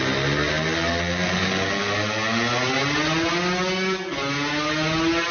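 Yamaha RXZ two-stroke single-cylinder engine under full throttle on a dynamometer run. The revs climb steadily, drop sharply at a gear change about four seconds in, then climb again.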